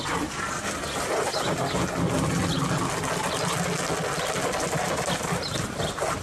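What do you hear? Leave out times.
Garden hose spray nozzle jetting water into an inflatable hot tub: a steady hiss of spray splashing on the tub's vinyl walls and floor.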